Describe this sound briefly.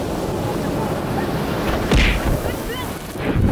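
Sea surf washing in as a steady rush of noise.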